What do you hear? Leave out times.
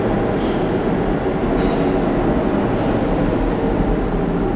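A New York City subway train rolls into an underground station and slows alongside the platform: a loud, steady rumble of steel wheels on rail, with a whine falling in pitch as it slows.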